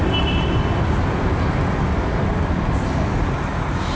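Street traffic noise: a steady low rumble of passing vehicles, with a brief high squeal about half a second in.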